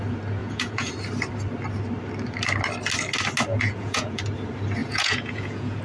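Small hard plastic clicks and taps from a My Little Pony playhouse's toy vanity as it is handled and its tiny plastic drawer is pulled open, with a dense run of clicks in the middle and one louder short scrape near the end.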